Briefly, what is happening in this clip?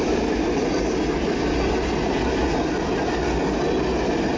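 Norfolk Southern freight train cars rolling past close to the track: a steady, loud rumble of steel wheels on rail that does not let up.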